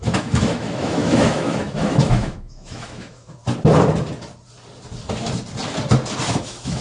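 Cardboard carton of a folding attic ladder being opened and handled: rustling and scraping of cardboard, a sharp knock about three and a half seconds in, then lighter shuffling as the packing is pulled out.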